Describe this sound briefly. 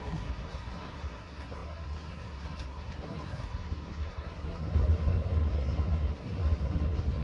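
Long Island Rail Road commuter train running at speed, heard on board: a steady low rumble of wheels on rail with a thin, steady high whine.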